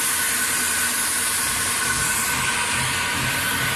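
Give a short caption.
Compressed-air paint spray gun hissing steadily as paint is sprayed onto concrete rock work, with a steady machine hum underneath.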